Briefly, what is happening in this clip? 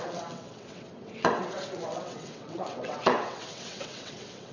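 Kitchen knocks.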